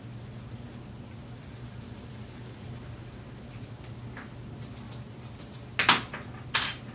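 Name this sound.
bassoon reed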